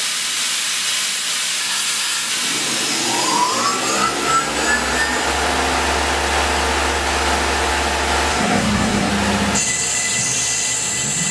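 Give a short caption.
Tormach PCNC 1100 CNC mill running, with its spindle driving a fine end mill through a small steel cufflink blank.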